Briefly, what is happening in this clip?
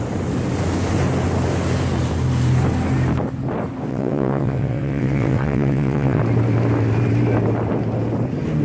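Personal watercraft (jet ski) engine running under way, with rushing spray and wind on the microphone.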